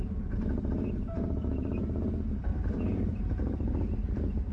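ATV engine running loud, its revs rising and falling.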